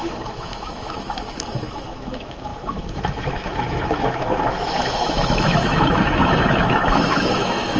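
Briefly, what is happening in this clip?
Scuba breathing heard underwater.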